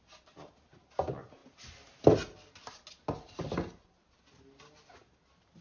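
Hollow knocks and rubbing as lightweight styrofoam shower curb sections are handled and set down onto the shower pan, a few separate knocks with the loudest about two seconds in.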